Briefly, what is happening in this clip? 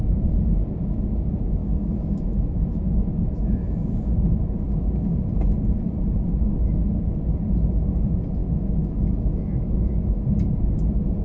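Airbus A320 cabin noise while taxiing: a steady low rumble of the jet engines and the rolling airliner, with a few faint clicks.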